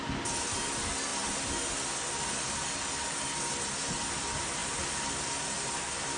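70 W SPI fiber laser marking machine deep-engraving copper: a steady hiss of the beam ablating the metal, with a faint steady whine underneath. The hiss turns brighter and louder about half a second in.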